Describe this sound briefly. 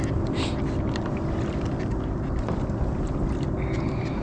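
Steady low rumble of a kayak moving across open lake water, with a faint steady hum under it and scattered small clicks and knocks.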